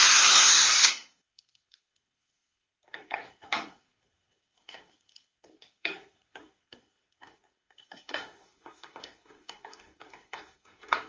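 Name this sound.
drill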